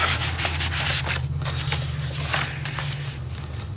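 Paper rustling and rubbing, an irregular run of dry scrapes as stiff paper journaling cards are slid into a paper pocket and a journal page is turned.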